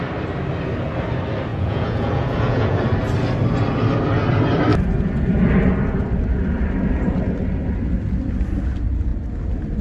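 A steady engine drone with a dense hum of overtones, which turns deeper and heavier about four and a half seconds in.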